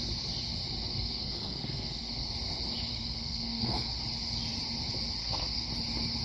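Steady high-pitched insect buzz in the grass, with a faint low hum under it. A few faint clicks about three and a half and five and a half seconds in come from hand work on the mower deck.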